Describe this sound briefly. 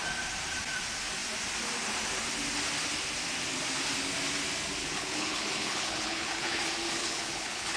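A Paris Métro Line 1 driverless rubber-tyred train (MP 05 stock) passing close beneath, a loud steady rush with a faint whine that slowly rises in pitch.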